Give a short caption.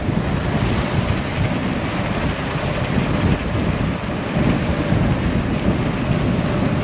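Wind buffeting the microphone of a camera on a moving bicycle, a loud steady rushing rumble.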